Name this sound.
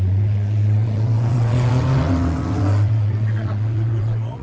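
car engine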